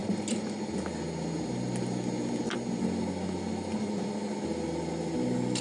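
A few small clicks over a low steady hum, with one sharp, louder click about halfway through.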